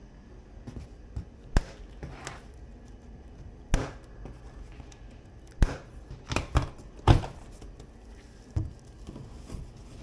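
Cutters snipping through the plastic strapping bands around a cardboard box, giving a series of sharp snaps, several close together about halfway through. Cardboard rustles and scrapes between the cuts.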